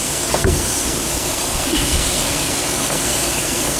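Deck hatch lid on a catamaran's foredeck pushed shut with a single sharp thump about three-quarters of half a second in, over a steady background hiss.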